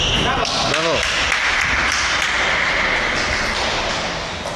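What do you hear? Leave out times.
Table tennis rally: the ball clicking sharply off the bats and the table in quick back-and-forth exchanges, with voices in the hall behind.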